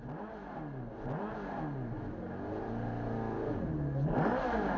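Ferrari F430 GT3's V8 engine revved in repeated throttle blips while the car is held at a standstill before the launch, heard from inside the cockpit; the pitch swings up and down about once a second, climbing higher near the end.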